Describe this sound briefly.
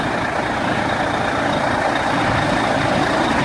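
Mercedes-Benz Actros 4141 tipper's V6 diesel engine idling steadily.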